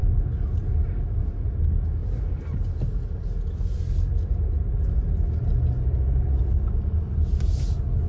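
Car cabin rumble of engine and tyres while driving slowly, with two brief hisses about four seconds apart.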